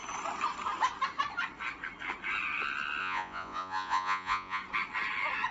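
Animal calls, many short notes in quick succession with a steadier stretch in the middle, stopping abruptly near the end.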